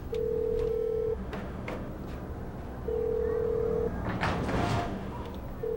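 Telephone ringback tone: a steady beep about a second long, three times, the signal that the called phone is ringing and has not been answered. It cuts off suddenly in the middle of the third beep.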